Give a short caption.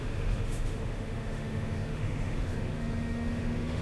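Minibus taxi engine and road noise heard from inside the cabin while driving. Steady running.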